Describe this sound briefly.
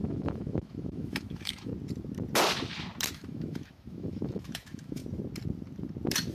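Rifle shots from a firing line: sharp reports.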